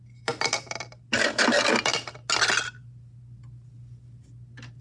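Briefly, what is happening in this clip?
Washmatic toy washing machine running with cookies inside: a small electric motor hums steadily while the cookies rattle and scrape hard against the plastic drum.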